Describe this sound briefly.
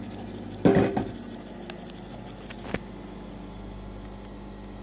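Hot-air rework station blowing on a circuit board.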